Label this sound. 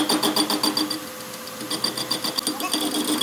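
lathe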